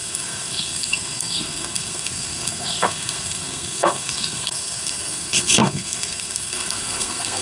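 Large kitchen knife slicing a cucumber on a wooden cutting board: three sharp chops about a second or two apart, the last the loudest.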